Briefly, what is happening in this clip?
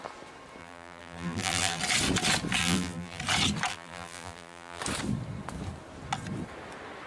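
Dry branches and scrub brushing and scraping against a person forcing through dense brush, with footsteps, in several bouts.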